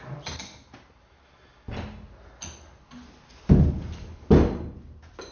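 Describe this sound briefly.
Metal wrench clinking and knocking against the cylinder bolts of a Yamaha YZ250 two-stroke engine as the tight jug bolts are worked loose: irregular sharp clanks.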